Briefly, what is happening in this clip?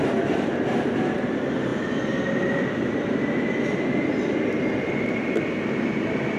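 R143 subway train running through a tunnel, heard from inside the car.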